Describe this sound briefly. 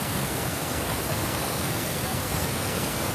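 White water rushing and splashing steadily down a concrete channel, a loud, even torrent with heavy spray.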